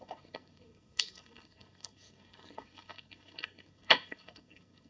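Chewing of barbecued pork rib meat: soft, wet mouth sounds with scattered small clicks, and two sharper clicks, about a second in and near four seconds.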